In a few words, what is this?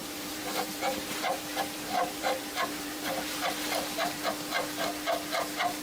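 leadscrew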